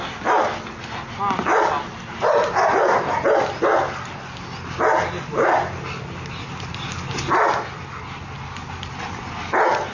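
Rottweilers barking in short clusters of one to several barks, with gaps of a second or two between clusters.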